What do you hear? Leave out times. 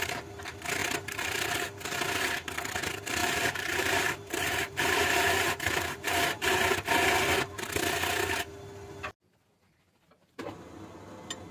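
Wood lathe spinning a large jackfruit log while a hand-held turning gouge cuts into it: a dense, rough scraping over the steady hum of the lathe motor.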